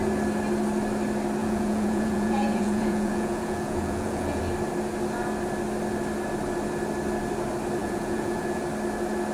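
Trolleybus cabin noise while riding: a steady electrical hum with a faint high whine over a low rumble, with no change in pitch. A short low drone sounds for under a second about four seconds in.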